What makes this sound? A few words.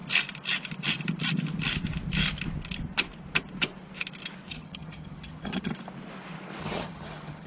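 ratchet wrench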